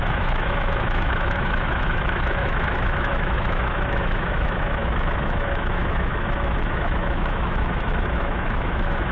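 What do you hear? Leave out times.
Massey Ferguson 420 tractor's 3.3-litre three-cylinder diesel engine running at a steady, unchanging speed.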